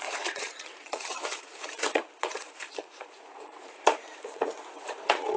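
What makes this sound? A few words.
plastic wrap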